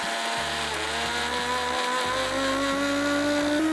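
Preethi Zodiac Cosmo mixer grinder running with its small jar, grinding dry-roasted peanuts, sesame, coriander seeds and dried chillies to a fine powder. A steady motor whine whose pitch creeps slowly upward, stepping up slightly near the end.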